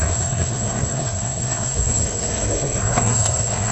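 Outdoor background noise: a steady low rumble with faint, distant voices, and a single short click a little after three seconds in.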